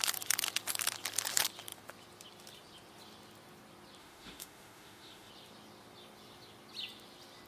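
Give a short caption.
Small clear plastic bag crinkling as a fishing lure is unwrapped.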